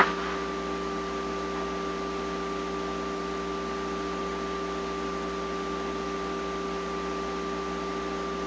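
Steady electrical hum with a few fixed tones over an even hiss. A single short click comes just after the start.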